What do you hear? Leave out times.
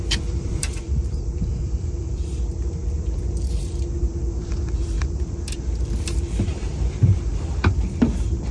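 Boat motor running steadily at idle, a low rumble with a steady hum.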